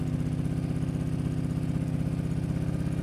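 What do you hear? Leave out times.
Timco 1000i inverter generator's small four-stroke engine pull-started: it catches at once, revs up briefly and settles into a steady run.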